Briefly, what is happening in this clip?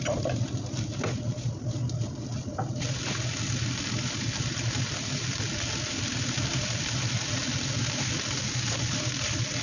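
Vegetables sizzling in a nonstick frying pan as they are stir-fried with a silicone spatula.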